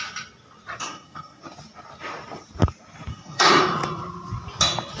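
Steel feed barrier clinking and knocking as a calf feeds with its head through it: scattered light clicks, a sharp knock a little before three seconds in, and a louder clank with a brief ring a little later.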